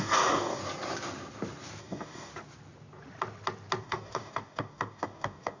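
Chef's knife finely chopping onion on a wooden cutting board: quick, even strokes of about four a second, starting about halfway through. A brief rush of noise comes near the start.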